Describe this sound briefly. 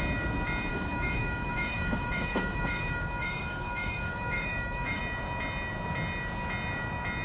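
Freight cars (covered hoppers and gondolas) rolling past on jointed track, wheels rumbling and clacking.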